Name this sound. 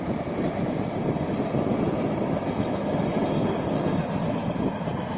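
train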